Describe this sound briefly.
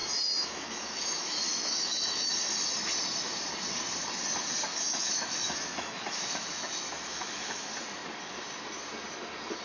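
Freight train of tank cars rolling past at close range: a steady rumble of the wheels on the rails.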